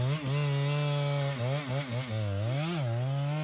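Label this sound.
chainsaw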